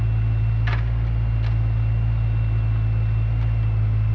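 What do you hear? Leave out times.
John Deere 35 compact excavator's diesel engine running steadily while the machine digs a trench.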